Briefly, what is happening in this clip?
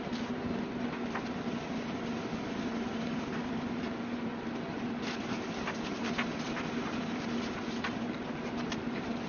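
Desktop CO2 laser engravers and their duct exhaust fans running steadily: an even hum with a constant low tone through it, dotted with small clicks and rustles of parts being handled.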